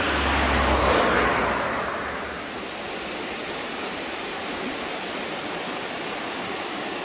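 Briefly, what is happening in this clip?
Road traffic: vehicles pass one after another, each swelling up and fading away.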